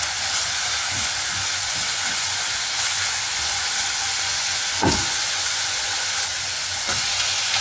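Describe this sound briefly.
Chopped onion frying in vegetable oil in a nonstick pan.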